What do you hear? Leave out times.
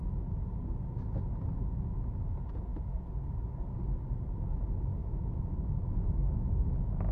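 A car driving slowly, heard from inside the cabin: a steady low engine and road rumble, with a few scattered light knocks and rattles.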